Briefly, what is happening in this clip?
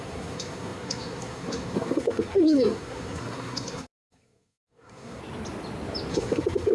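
Feral pigeons cooing: three coos, each a quick stutter ending in a falling glide.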